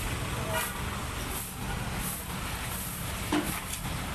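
Truck engine running, a steady low rumble, with one sharp knock about three and a half seconds in.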